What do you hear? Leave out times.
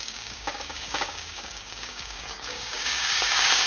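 Fish deep-frying in hot oil in a cast-iron skillet: a continuous sizzle with scattered clicks and scrapes of a metal spatula.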